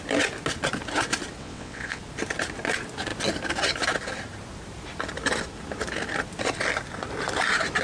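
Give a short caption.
Red cardstock being folded and pressed together by hand into a small box: irregular rustles, scrapes and light taps of card against card and the work mat.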